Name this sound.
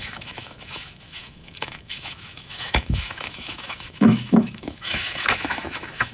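paper trimmer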